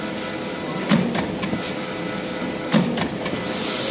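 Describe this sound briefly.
Bag feeder, conveyor belt and thermal transfer overprinter running.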